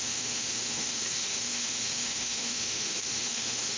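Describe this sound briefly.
Chopped green pepper and onion sizzling steadily in olive oil in a nonstick frying pan on medium heat, stirred with a spatula that clicks lightly against the pan a few times.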